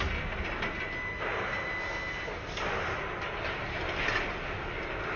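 Steady machinery noise, a low rumble and hiss with a few soft swells.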